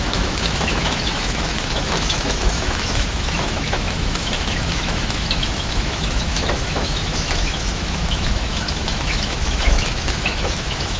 Maribor, Slovenia - Rain drops on the roof of public toilet
Rain drumming on the roof top of the public toilet in the City park of Maribor. Recorded with Zoom H4